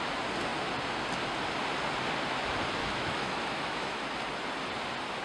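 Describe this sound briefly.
Steady rushing noise of the sea.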